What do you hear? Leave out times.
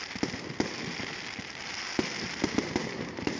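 Fireworks display.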